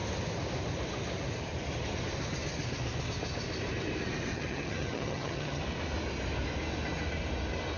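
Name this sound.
freight train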